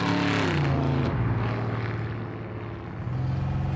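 A 1967 Chevy C10 pickup's engine and exhaust as the truck drives past, the note falling in pitch and then dropping off suddenly about a second in. A steadier engine note comes back near the end.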